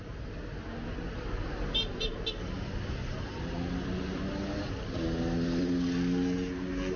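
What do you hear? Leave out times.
Road traffic passing close by: cars and motorcycles going by in a continuous low rumble.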